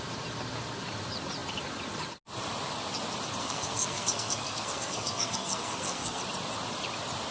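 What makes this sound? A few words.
chicken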